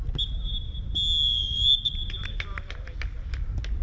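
Referee's whistle: one long high blast of about two seconds, followed by several short sharp knocks.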